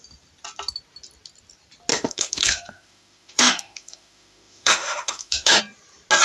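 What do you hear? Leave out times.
A metal spoon clinking and scraping against an opened tin can and a ceramic bowl as canned sprats in tomato sauce are scooped out, in a series of separate clatters and clinks with quiet gaps between.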